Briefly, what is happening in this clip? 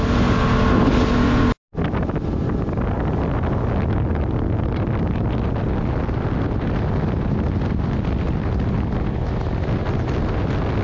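Yamaha 200 outboard motor driving a boat under way.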